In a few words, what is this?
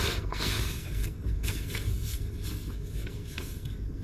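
paper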